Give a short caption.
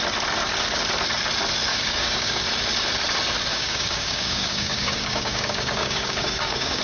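Steady hiss of a Weber Genesis II E-310's propane burners running with the lid open.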